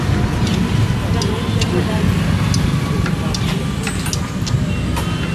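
Workshop background: a steady low rumble like a nearby engine or traffic, with scattered light clicks and clinks and faint voices.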